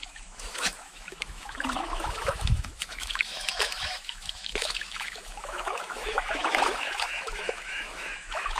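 Shallow seawater splashing and sloshing irregularly as a hooked needlefish is handled in the water, with a dull thump about two and a half seconds in.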